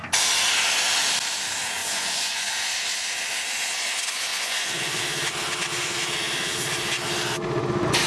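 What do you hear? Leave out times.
Handheld spot sandblaster gun blasting abrasive grit against a rusty steel truck frame.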